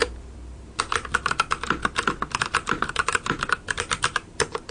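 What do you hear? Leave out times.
Typing on a Hansung TFG ART mechanical keyboard with Kailh Art Box Red linear switches, DSA keycaps and a plastic case lined with a full rubber pad: quick runs of keystrokes.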